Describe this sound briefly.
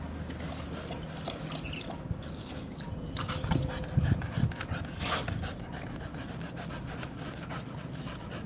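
Boxer dogs panting, while a boxer puppy laps water from a plastic bowl with irregular light wet clicks.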